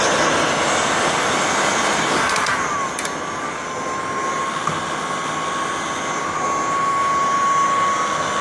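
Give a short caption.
Electric hot-air blower running steadily, a rushing hiss with a faint whine, heating headlight projector holders to soften them so the projector can be pulled out without breaking them.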